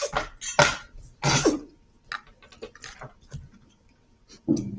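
A few short, breathy coughs, followed by a scatter of light clicks and taps.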